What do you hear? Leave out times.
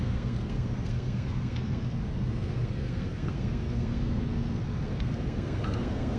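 Steady low rumble of water rushing out below a dam, with a faint low hum running under it.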